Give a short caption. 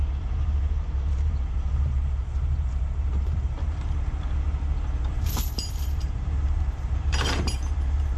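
Heavy rotator tow truck's diesel engine running steadily, with chains clinking against metal now and then as the rigging is handled.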